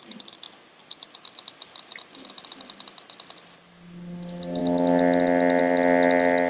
Aldeia da Mata Pequena
Hohner Erica 3